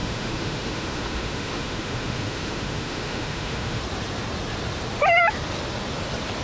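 A cat meows once, briefly, about five seconds in, over a steady rushing background noise.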